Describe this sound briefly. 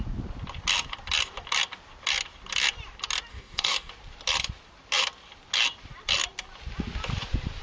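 Hand ratchet tightening throttle body bolts.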